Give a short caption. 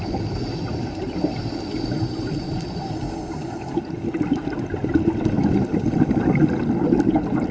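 Scuba diver breathing through a regulator, heard underwater.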